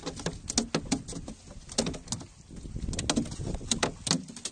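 Irregular sharp knocks and taps, several a second, over a steady low rumble on a small fishing boat.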